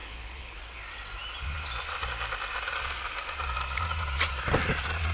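Skotti portable gas grill being lit: gas flows from the cartridge and a low rumble builds steadily from about one and a half seconds in, with two short clicks near the end as the burner catches.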